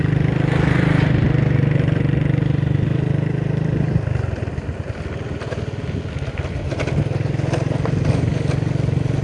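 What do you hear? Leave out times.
Motorcycle engine running steadily on the move, heard from the pillion seat.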